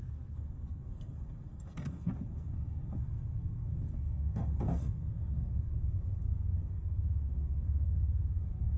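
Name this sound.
hand tools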